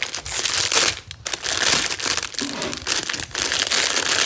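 Clear plastic packaging bag crinkling and rustling as it is handled and opened, in irregular crackles with louder bursts about one and two seconds in.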